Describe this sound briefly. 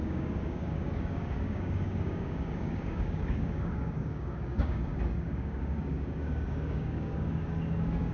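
Diesel railcar running along the line.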